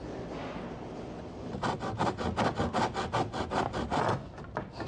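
Stanley hand saw cutting through a wooden board in quick, even strokes, about six a second, starting about two seconds in and stopping a little past four seconds.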